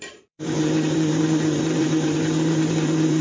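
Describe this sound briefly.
Electric mixer grinder running with a loud, steady hum and whine, grinding a wet paste in its steel jar.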